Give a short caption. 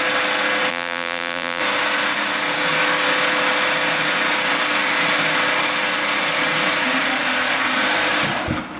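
CNC mill end mill cutting a slot into an aluminium 1911 .22 slide under coolant spray: a steady, even cutting and spraying noise with a constant whine. This is a too-shallow pass, taking off about 31 thou because the depth was mistyped.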